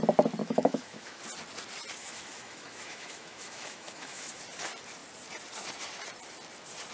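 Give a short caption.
Paper towel rubbing and scrubbing over the metal parts of an M16A1 bolt carrier group as they are wiped clean. There is a sharp metallic clink.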